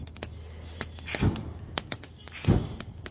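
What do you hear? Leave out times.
Wood fire in a metal fire bowl crackling.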